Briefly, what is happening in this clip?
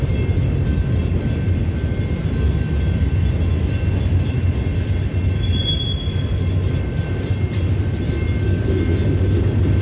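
Union Pacific autorack freight cars rolling past: a continuous low rumble of steel wheels on the rails.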